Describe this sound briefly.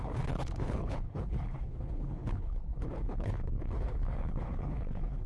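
Loud, distorted vehicle noise.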